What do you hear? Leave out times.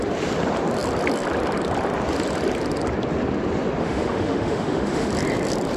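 Steady rush of a fast, shallow river riffle flowing close by.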